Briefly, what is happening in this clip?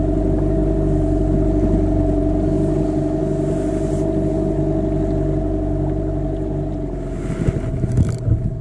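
A boat's motor running at a steady speed, a constant drone over a low rumble.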